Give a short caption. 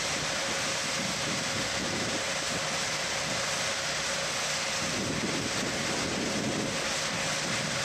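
Steady drone of an engine-driven construction machine running at a constant speed.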